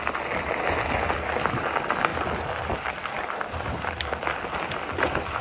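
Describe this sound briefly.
Mountain bike rolling fast downhill on a gravel trail: tyres crunching over the gravel and the bike rattling, with a low rumble of wind on the camera's microphone.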